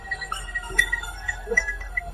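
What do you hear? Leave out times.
A flock of Țigaie sheep bleating.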